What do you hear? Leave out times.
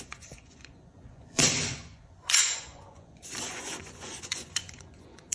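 Airsoft pistols firing single shots, a dozen or so spread out with pauses, each a sharp crack. Between the shots come softer rustling and clacks of the replica pistols being handled and taken from a foam-lined case.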